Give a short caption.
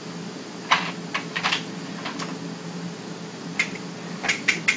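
A steady low hum with scattered sharp clicks.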